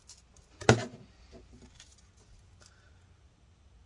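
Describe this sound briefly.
Laptop handling.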